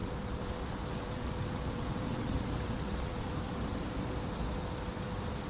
Solesmeser Str., Bad Berka, Deutschland - Binaural Sounds of Summer Nights Bad Berka
*Binaural - best listening with headphones.
This recording chronicles sounds of nature typical of summer nights juxtaposed against anthrophony. Sounds in the left and right channels exhibit acoustic energies and rhythmical textures.
In the sound: Helicopter engine, Cricket, soft winds, soft car engines in the background.
Gear: Soundman OKM with XLR and Adapter, ZOOM F4 Field Recorder.